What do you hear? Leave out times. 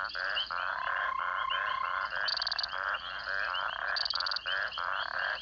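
A chorus of frogs calling at a breeding pond: many fast, pulsing calls overlap without a break.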